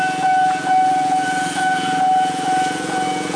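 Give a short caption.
Railway level crossing warning alarm sounding continuously in one steady high-pitched tone, the signal that a train is approaching and the barrier is down. Underneath it, a crowd of motorcycle engines idling.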